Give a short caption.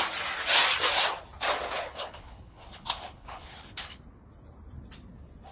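Tent stove being assembled: metal stovepipe sections handled and slid together.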